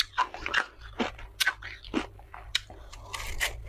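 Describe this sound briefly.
Close-miked crunching and chewing of soft, crumbly buckwheat-style shaved ice coated in matcha powder, mixed with a metal spoon scraping and scooping through the ice in a metal tray. Dense, irregular crackly crunches.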